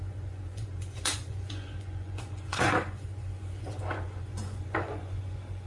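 Kitchen handling sounds of spice jars: a few light clicks and one sharp knock about three seconds in as a jar is set down or tapped on the worktop, over a steady low hum.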